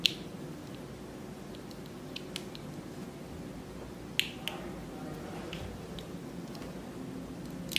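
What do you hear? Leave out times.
3D-printed resin model parts clicking as ball joints are pushed and wiggled into their sockets.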